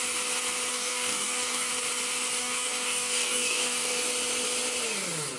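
Oster countertop blender running steadily as it purées tomato, onion and garlic into a liquid. About five seconds in it is switched off and the motor winds down, its pitch falling.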